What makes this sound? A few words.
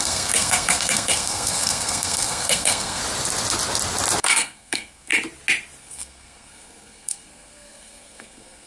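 toy stove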